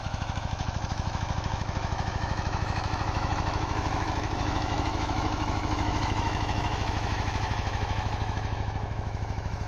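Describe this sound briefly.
Two-wheel walking-tractor power tiller's single-cylinder diesel engine running steadily under load with a fast, even beat while its rotary tiller works the soil.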